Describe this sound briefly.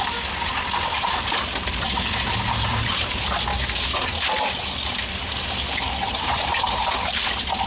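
Stainless steel dishes and utensils clinking against each other again and again as they are hand-washed in a sink, over the steady splash of water from a running tap.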